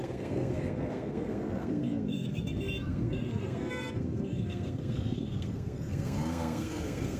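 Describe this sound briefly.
Several motorcycle engines running and revving, their pitch rising and falling.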